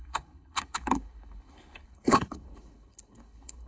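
Metal clinks and clicks of a socket tool and nuts being handled at a car's gear selector mounting, about half a dozen separate taps with a louder knock about two seconds in.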